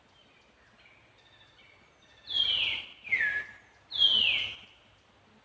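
Three loud, high calls about two and a half to four and a half seconds in, each sliding down in pitch, over faint chirping in the background.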